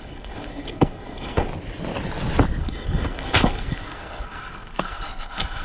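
Ice axes and crampons striking frozen waterfall ice: about five sharp, unevenly spaced strikes as a climber swings and kicks in.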